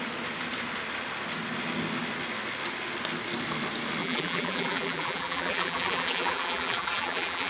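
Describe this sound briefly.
HO-scale model freight train of open hopper cars running past: a steady hiss that swells as the train draws nearest.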